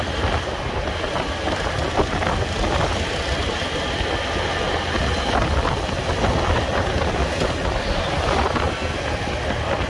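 Motorcycle engine running steadily at cruising speed, heard from the rider's seat, mixed with dense road and wind noise.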